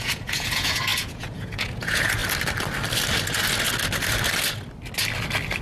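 Foil cupcake liners crinkling and rustling as they are pulled from the stack and pressed into a muffin pan, with a short pause about five seconds in.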